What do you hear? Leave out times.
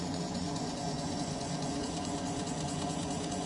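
Fiber laser engraver marking a metal handcuff, making many fast passes over the same shape: a steady, rapid mechanical buzzing that holds unchanged throughout.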